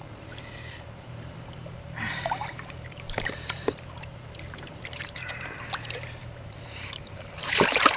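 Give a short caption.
Night insects, crickets, chirping in a steady fast pulse.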